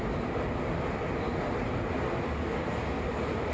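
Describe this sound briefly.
Toei 5500 series subway train running through the tunnel, heard from inside the car: a heavy, steady rumble of wheels and running gear with the Mitsubishi full-SiC VVVF traction equipment.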